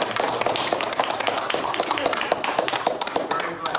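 A small group applauding with dense, uneven handclaps, with voices talking among the clapping.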